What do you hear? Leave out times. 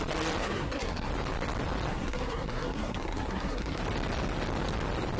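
A motorcycle riding at road speed: loud, steady wind noise on the microphone over the running engine.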